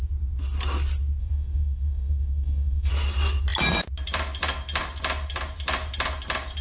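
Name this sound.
rumble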